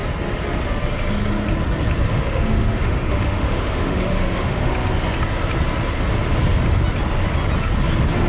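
Wind rushing over the camera's microphone on a bicycle descending a hill, growing a little louder as the speed climbs.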